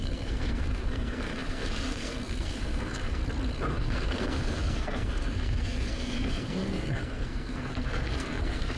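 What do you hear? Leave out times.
Mountain bike descending a dirt flow trail: steady rushing wind on the action camera's microphone and tyre noise, with short rattles and knocks as the bike goes over bumps.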